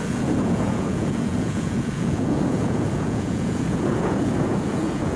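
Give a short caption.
Manitou MRT2145 rotating telehandler's diesel engine running steadily, largely buried under heavy wind buffeting on the microphone.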